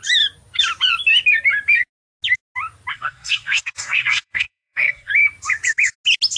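Juvenile male white-rumped shama twittering a fast run of varied chirps and short gliding whistles in bursts, with brief pauses about one and a half and four and a half seconds in. This is the rambling 'ngeriwik' subsong of a young bird learning to sing.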